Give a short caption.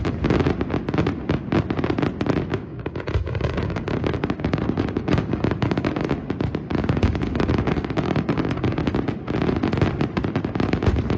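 Aerial fireworks display firing a dense barrage.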